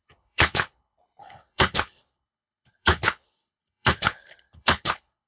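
Pneumatic brad nailer firing five times, about once a second, driving brads into wood; each shot is a quick double crack.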